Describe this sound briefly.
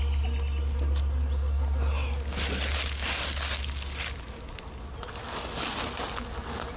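Bees and flies buzzing steadily as they forage at manzanita flowers.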